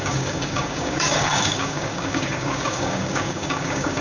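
Crisp shoestring potato sticks rustling and crunching as metal tongs press them onto a loaded hot dog: one short crackly burst about a second in, with a few faint clicks of the tongs.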